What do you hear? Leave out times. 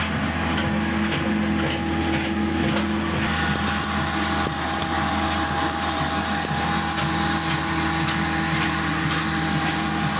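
Old 26 HP diesel engine running steadily at constant speed together with the flour mill it drives, a continuous low mechanical hum with faint regular ticking.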